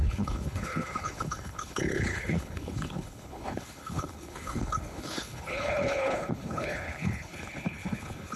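A flock of sheep bleating, several overlapping calls with the longest about six seconds in, over scattered short knocks.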